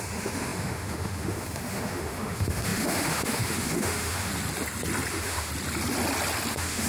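Wind buffeting the microphone with a low rumble, over small waves lapping on a sandy river bank. The hiss grows stronger about two and a half seconds in, with a few scattered clicks.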